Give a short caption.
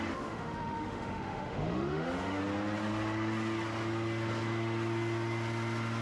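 Leaf blower engine running at full throttle with a steady note.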